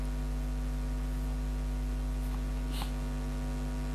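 Steady electrical mains hum with a buzz of evenly spaced overtones and a faint hiss, after a brief dropout to silence at the very start. One or two faint soft ticks come around the middle.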